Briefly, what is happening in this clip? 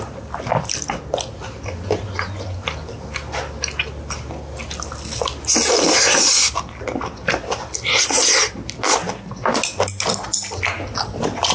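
Close-miked chewing and biting of Korean side dishes and rice, with chopsticks and a spoon clicking against ceramic bowls.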